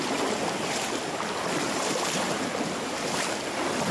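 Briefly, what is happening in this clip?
Swift, shallow river rushing over rocks in a steady wash of water noise.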